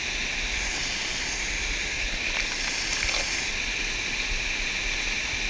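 Steady rush of water pouring over a dam spillway, an even hiss with no change.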